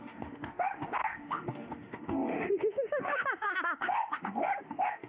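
A dog barking and yipping repeatedly amid splashing water, starting abruptly just after the beginning.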